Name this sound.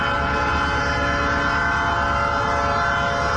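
train horn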